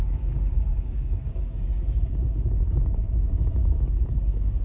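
Hyundai i20 hatchback's engine and tyres giving a steady low rumble on a rough dirt road, heard from inside the cabin.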